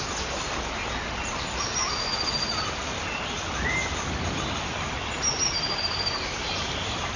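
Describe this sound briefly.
Rainforest ambience.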